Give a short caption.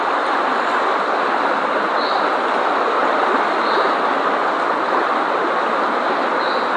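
A fast-flowing river rushing steadily over its bed.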